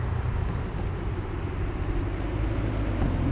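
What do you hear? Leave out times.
Road traffic moving off across a railroad crossing: a flatbed truck's diesel engine running low and pulling away.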